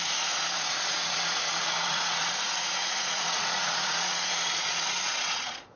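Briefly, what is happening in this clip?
Electric hedge trimmer running steadily while cutting back a leafy hedge.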